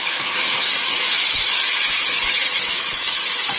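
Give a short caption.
Mutton pieces sizzling steadily as they fry in hot oil in a stainless steel pot, stirred with a wooden spatula.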